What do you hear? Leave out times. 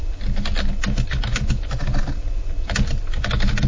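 Typing on a computer keyboard.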